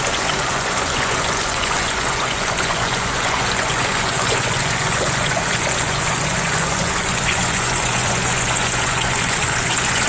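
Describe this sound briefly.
Steady trickling water, as of nutrient solution running through hydroponic lettuce channels, with a constant high hiss over it.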